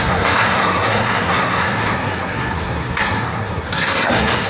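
Wrecking-ball demolition of a brick and concrete building: broken masonry and debris crumbling and falling, with crashing and cracking. Fresh crashes come about three seconds in and again near four seconds.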